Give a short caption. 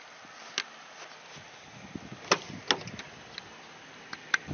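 A handful of sharp clicks and knocks over a faint background.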